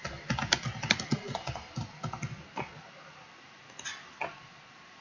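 Typing on a computer keyboard: a quick run of keystrokes over the first three seconds or so, then a few single clicks a little after four seconds.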